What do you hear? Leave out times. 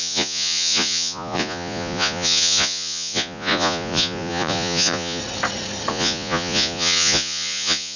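Hand hammer striking a red-hot spring-steel cleaver blade on an anvil: many sharp, irregular blows, with short bursts of hiss between them.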